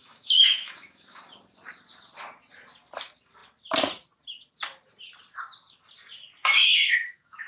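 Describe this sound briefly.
Baby macaques' short, high-pitched squeaks and chirps, scattered through.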